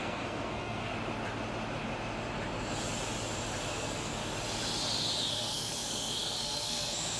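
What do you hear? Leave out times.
Diesel HST (InterCity 125) power car 43159 running slowly past as the train draws into the platform, with a steady engine drone.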